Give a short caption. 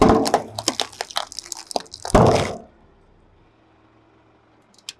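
A car tyre rolling over and crushing a series of objects, starting with walnut shells cracking and later plastic spring toys. It comes as about five separate bursts of crunching, cracking and breaking, with silent gaps between.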